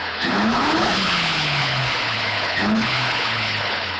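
Mazda Protege four-cylinder engine with an open Spectre cone air filter on its intake, revved hard about half a second in and let fall back, blipped again briefly near three seconds, then settling toward idle.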